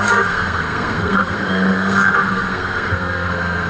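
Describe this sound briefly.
Drift car engine revving up and down through a slide, its pitch rising and falling again and again as the throttle is worked.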